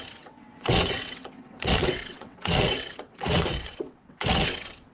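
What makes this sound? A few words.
leaf blower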